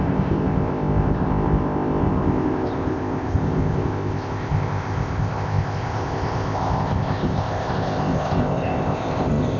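Jet airliner's engines rumbling steadily as it touches down and rolls out along a wet runway, growing somewhat louder in the second half with a faint whine near the end.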